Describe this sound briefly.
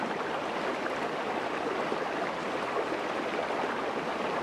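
Shallow rocky stream running over stones, a steady, even rush of water.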